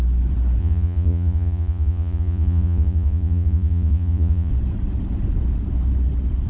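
Bass boat's outboard motor running under way, a steady low rumble with wind noise on the microphone.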